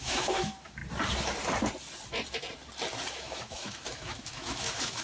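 Paper and craft supplies being handled and shuffled by hand: irregular rustling with a few soft taps.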